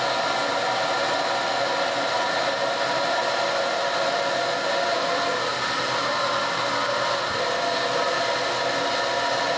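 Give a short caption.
Centrifugal pump running steadily, circulating water through a clear test reservoir: an even whir with a few steady tones that does not change.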